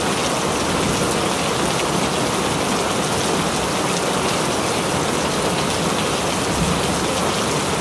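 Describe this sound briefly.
Steady downpour falling on dense forest foliage: an even, unbroken hiss of raindrops on leaves.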